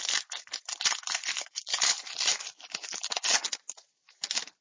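A trading-card pack's wrapper crinkling and tearing as it is ripped open, a rapid run of crackles that stops near the end.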